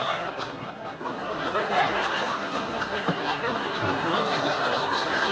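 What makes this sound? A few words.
audience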